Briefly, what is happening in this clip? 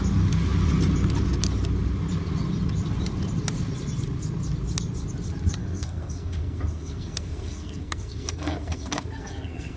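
Chickens clucking now and then over a low steady rumble, with scattered sharp clicks and taps from PVC pipe and rubber strips being handled.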